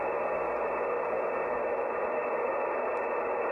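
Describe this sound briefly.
Shortwave receiver hiss from a Soft66RTL2 software-defined radio in upper sideband on the 20-metre amateur band, tuned between stations: steady band noise heard through the narrow single-sideband filter.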